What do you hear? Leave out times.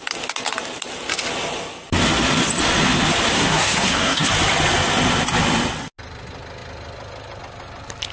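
A car tyre rolling slowly over household items and crushing them, one after another: a cardboard box, plastic cups and a plastic bottle, with crunching and sharp cracks. The car's engine runs low underneath.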